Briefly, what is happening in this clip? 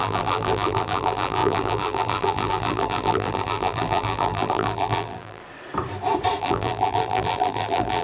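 Handsaw cutting into a softwood 2x4 by hand: fast, even back-and-forth strokes rasping through the wood.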